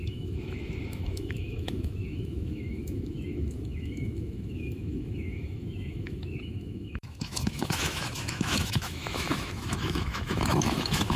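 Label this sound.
backpack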